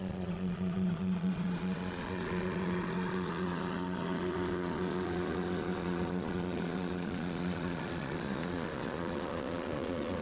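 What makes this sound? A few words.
engine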